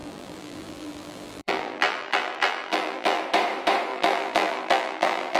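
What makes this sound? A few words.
hammer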